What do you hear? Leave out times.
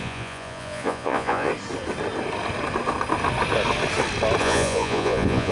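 Electric motor and propeller of a giant RC biplane whining.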